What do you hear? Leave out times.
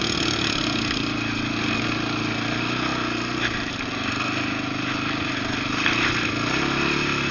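Dirt bike engine running on a trail ride.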